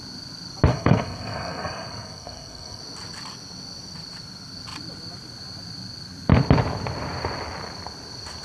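Large aerial firework shells going off in two volleys of three sharp bangs each, one about half a second in and the next nearly six seconds later, each volley trailing off in a rolling echo. Insects chirp steadily underneath.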